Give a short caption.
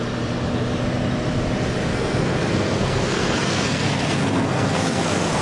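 Road traffic passing close by, with heavy vehicles including a bus and a container truck.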